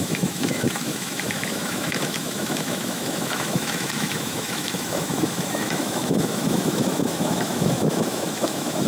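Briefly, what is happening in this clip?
Wind rushing over the microphone and tyre noise from a road bike descending at speed.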